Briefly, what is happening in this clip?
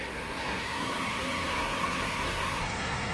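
Water tanker truck's engine running, its note slowly rising in pitch.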